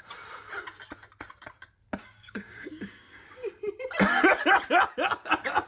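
Laughter breaking out loudly in quick bursts about four seconds in, after a quieter stretch with a faint low hum.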